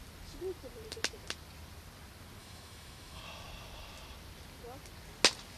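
Wood fire crackling: a couple of small sharp pops a little over a second in and two loud pops close together near the end.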